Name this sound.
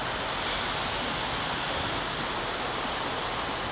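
road traffic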